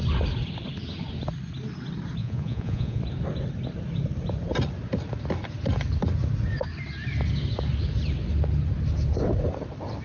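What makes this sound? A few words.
animal call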